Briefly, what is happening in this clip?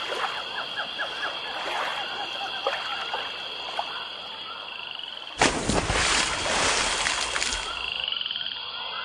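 Night chorus of frogs croaking over a steady high-pitched drone.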